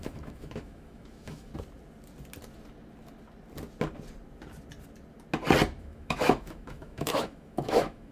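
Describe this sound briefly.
Shrink-wrapped cardboard hobby boxes being handled and set into place on a stand.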